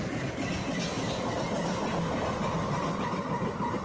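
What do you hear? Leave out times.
Freight train of tank cars rolling past.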